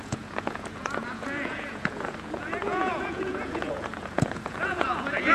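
Footballers shouting to each other across the pitch, over a steady scatter of light irregular ticks, with one sharper knock a little before the end.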